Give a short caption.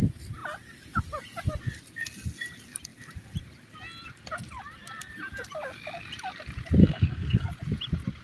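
A group of grey francolins giving many short, high chirping calls, scattered all through.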